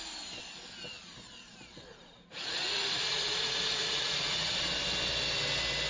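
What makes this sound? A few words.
power drill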